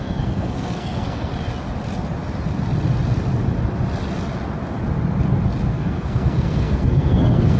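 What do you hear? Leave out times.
Steady low rumble of running vehicle engines, with wind noise on the microphone.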